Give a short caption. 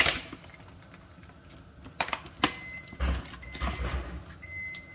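Irregular clicks and scrapes of a wooden spoon working a metal mesh range-hood grease filter in a metal roasting pan of boiling baking-soda water, loosening the grease.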